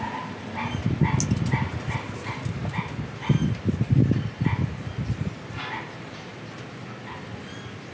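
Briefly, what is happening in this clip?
Pruning shears snipping through small ficus twigs and leaves: repeated short, sharp clicks, irregularly spaced.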